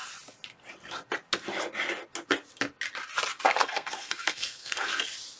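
Manila file-folder cardstock being handled and folded along its score lines: a string of short crisp rustles, creases and taps of the stiff paper.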